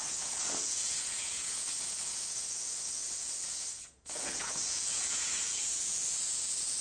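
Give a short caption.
CNC plasma torch cutting 16-gauge mild steel: a steady, loud hiss of the arc and its air stream.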